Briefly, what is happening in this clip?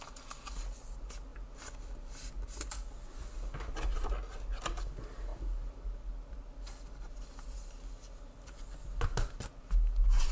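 Trading cards and their packaging handled on a tabletop: irregular scratchy sliding, scraping and clicks.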